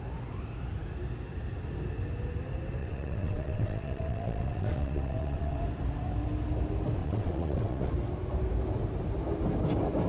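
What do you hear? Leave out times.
Yokohama Municipal Subway Blue Line train running, heard at the gangway between cars.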